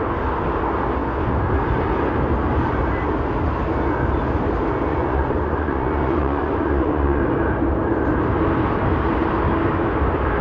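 Airbus A380-841's four Rolls-Royce Trent 970 jet engines at taxi power, a steady rush with a faint hum, as the airliner turns onto the runway.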